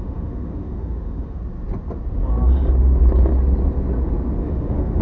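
Car interior noise while driving: a steady low engine and road rumble heard from inside the cabin, growing louder about halfway through as the car moves off through the intersection.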